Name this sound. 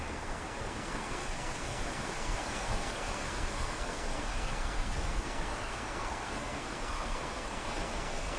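surf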